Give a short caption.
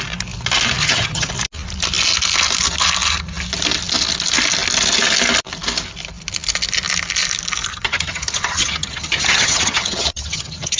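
Brittle rolled soap curls being crushed by hand.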